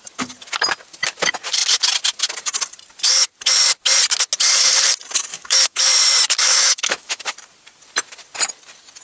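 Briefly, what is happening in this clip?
Small steel parts and hand tools, a caliper and steel rule, clicking and clinking against a bench vise.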